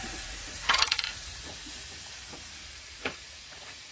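Pork ribs frying in a pan with a faint steady sizzle. Over it come a few sharp clinks and, about a second in, a short loud metallic clatter of kitchen things being handled.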